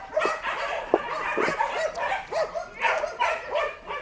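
Kennel dogs barking and yipping, a quick run of short, sharp calls several times a second.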